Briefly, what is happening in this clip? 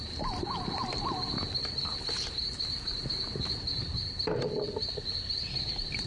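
Night insect chorus: crickets chirping in a steady high pulsing trill, with short lower trilled calls now and then.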